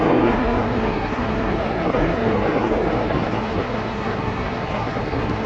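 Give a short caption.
Cabin noise played as a white-noise sleep track.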